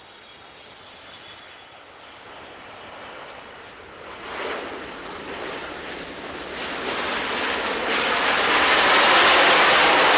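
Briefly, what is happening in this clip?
Jet engines of a Boeing 777-300ER on its landing rollout, spooled up in reverse thrust.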